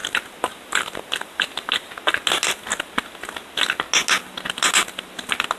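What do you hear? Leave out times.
A cat chewing a raw chicken wing, its teeth cracking the bones in irregular sharp crunches.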